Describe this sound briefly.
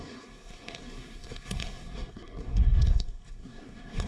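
Close movement noise from a person on the forest floor: clothing and gear rustling and footsteps on leaf litter and twigs.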